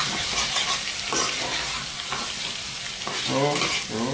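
Metal spatula stirring and scraping fried rice around a stainless steel pan, a few sharp scrapes over a steady faint sizzle of the food frying.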